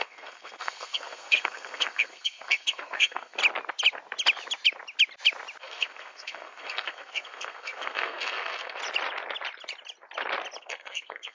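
Wild birds calling: a rapid string of short, high chirps through the first half, then fainter calls over a steady noisy background.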